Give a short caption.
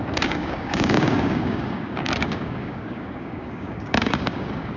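Aerial fireworks shells bursting.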